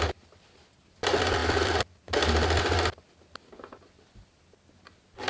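Janome 2319S domestic sewing machine stitching fabric in short runs: it stops a moment in, then runs twice more for under a second each, with pauses between. A few small clicks follow, and a brief burst near the end.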